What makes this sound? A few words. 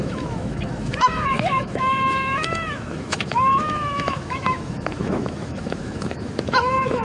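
voice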